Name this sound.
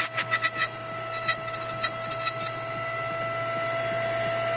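router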